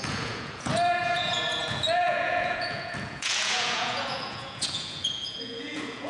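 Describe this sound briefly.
Basketball game on an indoor gym court: sneakers squeaking sharply on the hardwood floor, the ball bouncing a few times, and players' voices, all ringing in the large hall.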